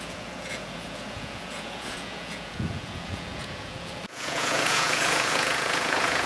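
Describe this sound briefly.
Road-works machinery.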